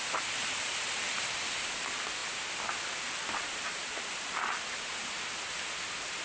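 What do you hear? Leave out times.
Steady rushing of a small waterfall.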